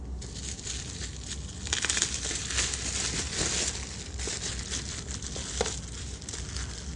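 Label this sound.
bubble wrap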